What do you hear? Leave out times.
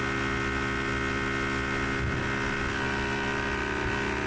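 Steady low electrical mains hum and buzz on the recording.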